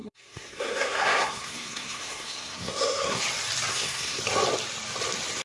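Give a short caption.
Water running and splashing, with wet hands handling raw chicken pieces; the sound changes abruptly several times as short clips follow one another.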